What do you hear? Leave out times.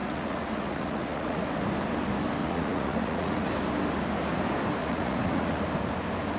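Wind buffeting the microphone over choppy river water, with a low steady drone underneath from the passing bulk carrier.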